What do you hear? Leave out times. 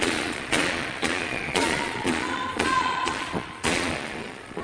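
Drill team stamping their boots in unison while marching with high kicks on a gym floor.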